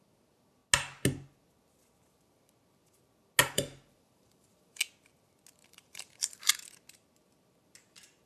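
Eggs being cracked open over a bowl: two sharp cracks, about half a second in and again about three and a half seconds in, each a quick double knock. They are followed by a run of small clicks and crackles of shell.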